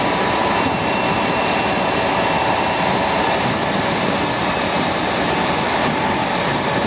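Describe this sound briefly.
Crane truck engine running loudly and steadily while the crane lowers a steel lattice tower section, with several steady high tones over the engine noise.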